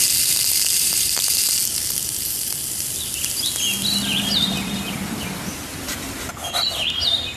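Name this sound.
sizzling meat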